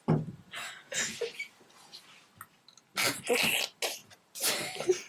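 A girl's short breathy vocal bursts, several in a row, the loudest a little after three seconds in.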